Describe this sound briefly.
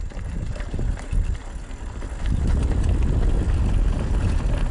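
Mountain bike riding over a rough dirt and gravel track: tyres rolling and the bike rattling, with wind buffeting the microphone.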